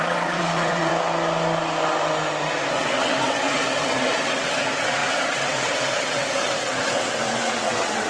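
Turbocharged International Harvester pulling tractor's diesel engine running loud at full throttle as it drags the weight-transfer sled. Its pitch sinks steadily as the sled bogs it down, and the engine falls away near the end as the pull stops.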